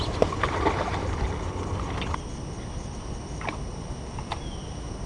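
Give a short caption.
Scattered light clicks and knocks from a bass angler casting and reeling a rod on a boat's front deck, over low steady outdoor background.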